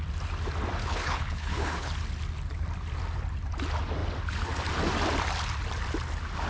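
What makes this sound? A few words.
sea waves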